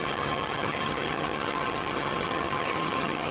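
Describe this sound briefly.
Steady roar of the burner under a large aluminium pot of mutton being fried.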